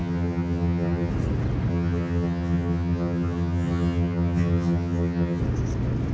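Downtown street ambience: a steady low rumble of traffic with a steady low hum under it, and a single sharp knock about four and a half seconds in.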